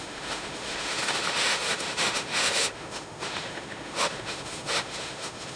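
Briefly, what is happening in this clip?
Camping gear being packed by hand: rustling and crinkling of nylon stuff sacks and pack fabric, with scattered clicks and knocks.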